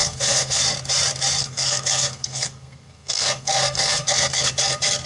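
150-grit sandpaper rubbed in quick back-and-forth strokes inside a steel tin can, scratching off the burrs left by the can opener. A pause of about half a second near the middle, then the sanding resumes.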